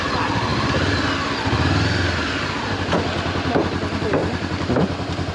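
Motorcycle engine running steadily at low revs, swelling slightly about two seconds in. Four short, sharp ticks come about half a second apart in the second half.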